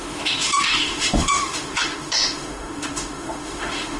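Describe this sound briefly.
Plush squeaky dog toy squeaking as a dog chews it.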